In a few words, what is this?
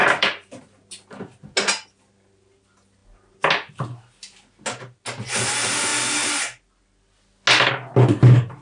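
cordless drill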